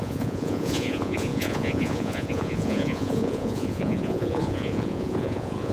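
Indistinct murmur of several people's voices in a large chamber, with a few light clicks.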